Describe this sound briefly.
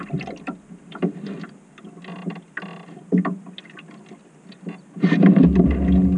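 Jet outboard motor on a jon boat running steadily.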